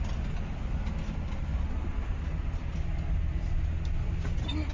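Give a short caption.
Vehicle engine running under load, heard from inside the cabin as a steady low rumble, while the vehicle drives slowly through a river.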